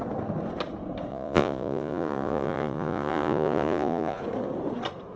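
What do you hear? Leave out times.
Skateboard wheels rolling over concrete and asphalt, broken again and again by sharp cracks of the board popping, landing and slapping the ground across a run of separate tricks and tries.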